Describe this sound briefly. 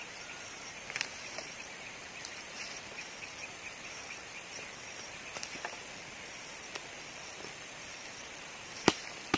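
Scattered sharp knocks and thuds of a hand tool striking roots and soil as a small tree stump is dug out.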